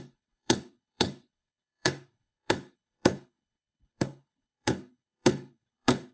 Sound effects > Objects / House appliances
Banging a Sieve on a Desk
Banging the edge of my long-suffering but great-sounding sieve on a desk.